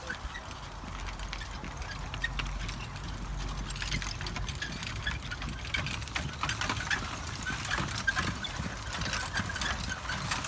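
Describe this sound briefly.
Hoofbeats of a pair of carriage horses trotting over grass, clip-clopping.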